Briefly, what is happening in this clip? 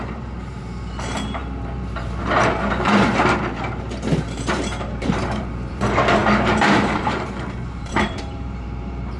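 Tracked excavator demolishing a scrap bulldozer: repeated crunching, clanking and scraping of steel as the bucket wrenches the dozer's track and frame apart.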